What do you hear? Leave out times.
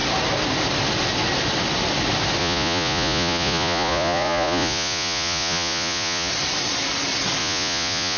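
Robot-mounted spray-up gun spraying resin and chopped fibre onto a bathtub: a loud, steady hiss of compressed air.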